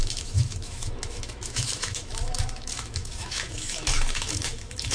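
Hockey card pack wrappers crinkling and tearing as packs are opened and cards handled, with two louder knocks, at the start and about four seconds in.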